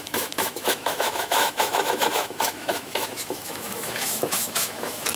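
Bristle paintbrush scrubbing acrylic paint onto a stretched canvas in quick back-and-forth strokes, about four a second, faint. The strokes thin out around three and a half seconds in, then a few more follow near the end.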